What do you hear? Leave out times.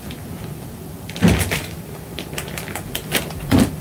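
Belongings being handled and tossed while packing a bag.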